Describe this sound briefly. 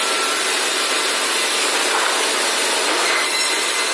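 Sawmill processing line running as squared timber beams are fed along roller conveyors through the saws: a loud, steady hiss of machinery and wood being cut, with short whines now and then and a few light knocks.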